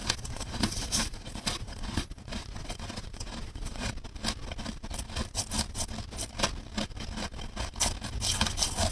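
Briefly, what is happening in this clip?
Close-miked crunching of soft frosty ice being chewed, a dense rapid crackle.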